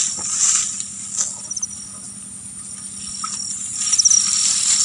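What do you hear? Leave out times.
Open-field ambience: rustling and occasional bumps.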